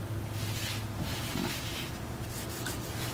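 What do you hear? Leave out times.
Knit gloves rubbing and shifting on the fabric-covered body of an Anker Soundcore Flare 2 Bluetooth speaker as it is handled.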